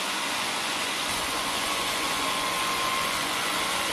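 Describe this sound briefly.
A vertical band sawmill running as its blade cuts lengthwise through a teak log. The noise is steady and even, mostly high-pitched, and holds the same level throughout.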